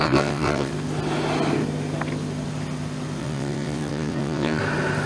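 A pause between phrases of a live Quran recitation over a sound system: a steady low hum with faint background noises, and a short pitched sound in the last half-second.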